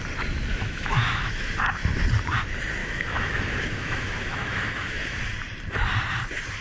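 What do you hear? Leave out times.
Water rushing and splashing around a surfboard-mounted action camera as the board skims through breaking whitewater.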